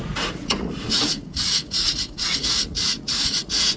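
Aerosol battery terminal protector spray hissing in a series of short bursts, a few a second, as it is sprayed onto the battery terminals and cable ends.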